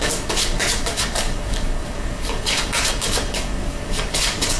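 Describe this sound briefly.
A deck of astrological oracle cards being shuffled by hand, overhand, giving quick runs of soft card flicks and slaps.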